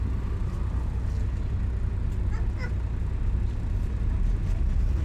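Steady low rumble of a MAZ-105 city bus's engine and road noise, heard from inside the moving bus.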